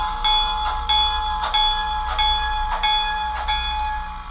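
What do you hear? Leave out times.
SoundTraxx Tsunami2 TSU-2200 steam sound decoder playing through the small speaker of an HO-scale steam locomotive on its first test run after installation. There are two short whistle toots.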